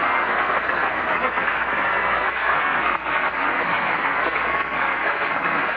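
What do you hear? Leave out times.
Theatre audience applauding steadily, with a couple of brief high whistle-like tones.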